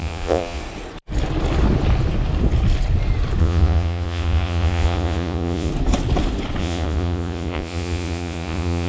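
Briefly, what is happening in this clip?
Bicycle tyres rolling over a dirt and gravel track, picked up by a camera on the handlebars: a continuous rough rumble and crunch with rattling.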